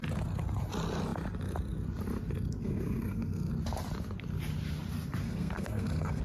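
Tuxedo cat purring close up: a steady, low, pulsing rumble, with a few soft rustles and ticks over it.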